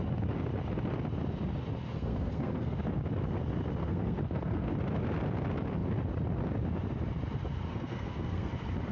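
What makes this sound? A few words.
vehicle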